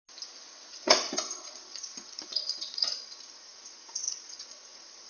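Egg and sausage omelette frying in oil in a non-stick pan: a steady sizzle with scattered crackling pops. A slotted metal spatula knocks and scrapes against the pan about a second in, the loudest moment, and again more lightly around three seconds.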